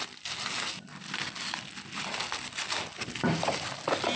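Plastic bubble wrap crinkling and crackling as hands handle a wrapped package and start cutting it with scissors. The crackles grow louder in the last second or so.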